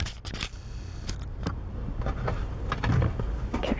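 Handling noises: a few sharp clicks near the start, then a dull knock about three seconds in, as things are moved about on a desk.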